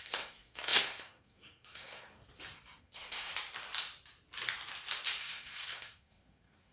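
Thin plastic wrapping crinkling and crackling as it is pulled off a small rice cake by hand, in a run of sharp rustles that stops about two-thirds of the way through.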